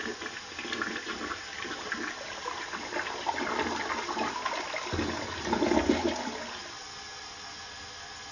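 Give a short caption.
Toilet flushing.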